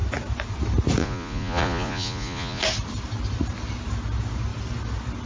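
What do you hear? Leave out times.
Handling noise: scattered light clicks and knocks as a massage gun and its attachment heads are taken out of their foam-lined carrying case.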